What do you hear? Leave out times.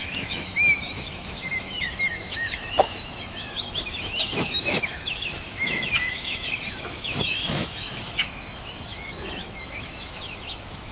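Many small birds chirping and singing over one another in a continuous outdoor chorus, with scattered short clicks.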